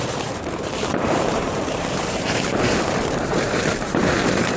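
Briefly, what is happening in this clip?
Ground firework fountains spraying sparks with a steady hiss and crackle.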